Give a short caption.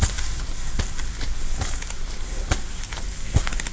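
Medical glove crinkling and rubbing close to the microphone, a dense run of small crackles and rustles.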